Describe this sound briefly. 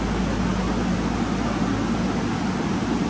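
Steady, loud rushing noise with a low hum running underneath it.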